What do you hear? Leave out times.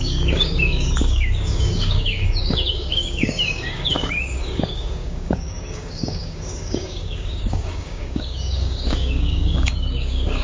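Small birds chirping and singing in the trees, many quick falling chirps, over footsteps on a gravel path at a steady walking pace and a low steady rumble.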